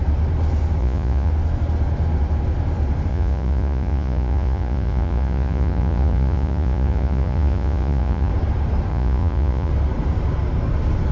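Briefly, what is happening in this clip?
Car driving through city streets: a steady, deep rumble of engine and road noise.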